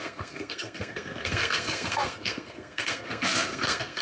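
Packaging being handled and wrestled with, rustling and scraping as a boxed toy is pulled at. There are two louder short noisy bursts, one about three and a half seconds in and one near the end.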